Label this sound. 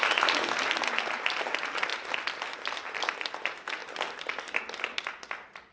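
applause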